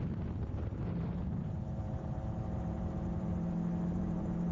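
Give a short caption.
Gyrocopter in flight: its engine and pusher propeller drone steadily under wind rushing over the microphone.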